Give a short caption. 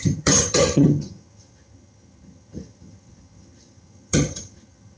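Metal icing spatula scraping and clinking against metal while whipped cream is smoothed onto a cake.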